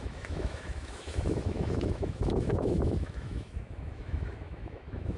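Wind buffeting a handheld microphone, an uneven low rumble that swells to its loudest about halfway through.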